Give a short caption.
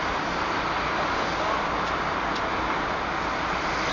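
Steady roar of street traffic.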